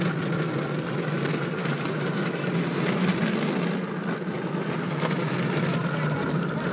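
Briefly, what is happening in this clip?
Steady rumbling road noise with wind on the microphone, from moving along an asphalt street behind a bicycle towing a plastic wagon.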